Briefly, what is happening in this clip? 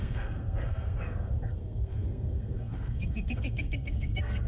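Steady low outdoor rumble.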